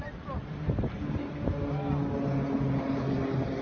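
A vehicle engine idling with a steady low hum, over outdoor street noise and wind on the microphone, with a few brief voices near the start.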